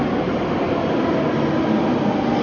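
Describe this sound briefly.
Tokyo Metro Marunouchi Line 02-series subway trains running through an underground station: rumble of wheels on rail with the motors' whine gliding up and down in pitch.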